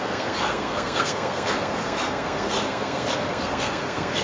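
Soft rhythmic rustling about twice a second, from body and clothing movement during arm exercises, over a steady rushing background noise.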